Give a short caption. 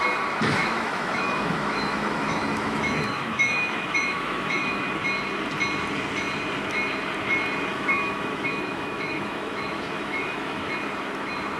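New England Central diesel locomotives running at low speed, with the engines rumbling and the locomotive bell ringing over and over at an even pace.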